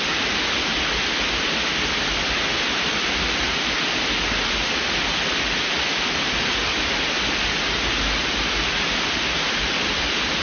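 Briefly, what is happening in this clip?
Water pouring over the curved concrete spillway of a small canal dam and splashing into the pool below: a steady, unchanging rush.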